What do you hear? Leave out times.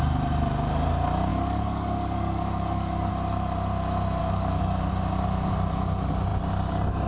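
Mud Buddy Sport V 44 hp surface-drive mud motor idling with an even chugging pulse.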